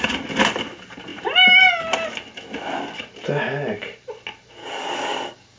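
A domestic cat meows once, loudly, about one and a half seconds in. The call rises in pitch and then levels off, amid rustling and handling noises close to the microphone.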